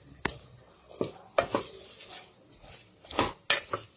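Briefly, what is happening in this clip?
Spoon stirring potatoes and chickpeas in onion-tomato masala in a pressure cooker, clinking sharply against the pot several times over a faint sizzle.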